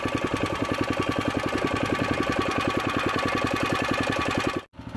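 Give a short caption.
Briggs & Stratton Vanguard 4HP single-cylinder engine running steadily, with three very brief cut-outs in the sound.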